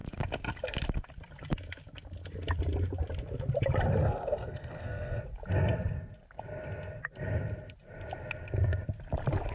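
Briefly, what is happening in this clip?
Seawater sloshing and splashing in irregular surges.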